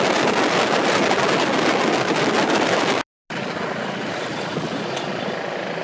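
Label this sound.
wind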